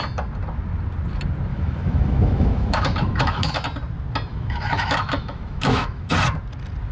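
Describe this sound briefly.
Irregular metallic clicks and clinks of a ratchet wrench and nuts as they are run onto and tightened on a trailer hitch's mounting bolts, with handling knocks against the vehicle's underbody.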